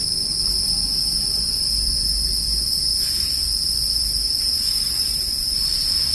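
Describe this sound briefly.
Insects droning in a steady, unbroken high-pitched chorus, with a low rumble underneath.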